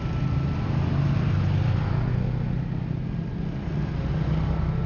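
Small motorcycle engines and road traffic running at a railroad crossing, with one motorcycle riding across the tracks. The low engine hum is steady and a little louder about one to two seconds in.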